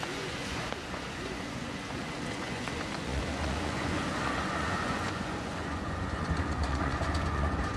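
Light-blue articulated Oslo SL95 tram coming along wet rails on a curve and passing close, its low rumble building from about halfway through with a steady high whine and rapid clicking near the end. Rain hisses throughout.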